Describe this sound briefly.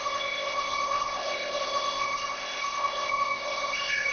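CNC milling machine's high-speed spindle running and cutting aluminium: a steady high whine.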